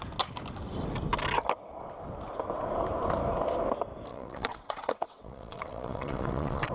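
Skateboard wheels rolling over a concrete skatepark surface, swelling and fading as the board picks up and loses speed. Sharp clacks from the board sound through it, most clustered about five seconds in.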